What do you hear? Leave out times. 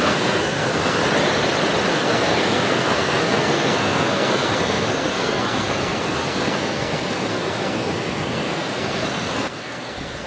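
Rushing mountain river.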